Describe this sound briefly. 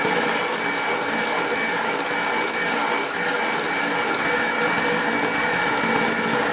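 Bosch electric hand mixer running steadily, its beaters whipping eggs and sugar in a stainless steel bowl until foamy: an even motor whine with a thin high tone over it.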